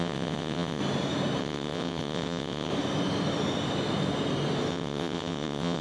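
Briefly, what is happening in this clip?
E4 Series Shinkansen standing at the platform, its onboard equipment running with a steady hum and a low drone.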